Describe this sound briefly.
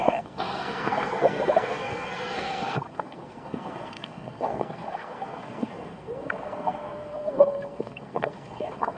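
Seawater sloshing and lapping around a camera held at the water's surface as a scuba diver moves along the surface.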